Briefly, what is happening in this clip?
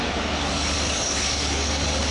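Steady mechanical rumble with a constant low hum and an even hiss of noise over it, like running machinery in a large working hall.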